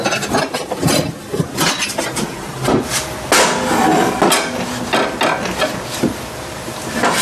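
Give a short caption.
Wooden boards being handled, with a run of irregular knocks, clatters and scrapes of wood on wood.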